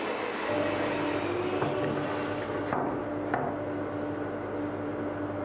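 Table saw running with a steady motor hum and whine while cutting boards to width, with a couple of faint clicks about halfway through.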